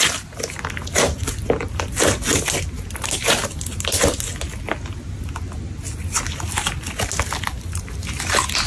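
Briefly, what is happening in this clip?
Slime being squeezed and stretched by hand: a run of irregular sticky crackles and little pops.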